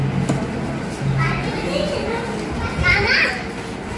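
Indistinct chatter from an audience in a hall, with higher, child-like voices rising above it twice, about one and a half seconds in and again about three seconds in.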